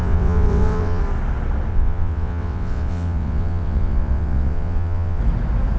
Kos, Greece, meadow
small meadow in the town. I have normalized the recording for louder sounds...
13 April 2016